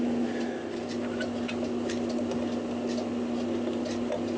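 A few light, sharp clicks of small brass clock-movement parts being handled and fitted together, over a steady low hum.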